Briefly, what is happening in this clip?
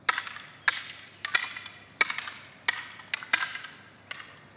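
Long wooden training staffs clacking together in a two-person Filipino martial arts drill.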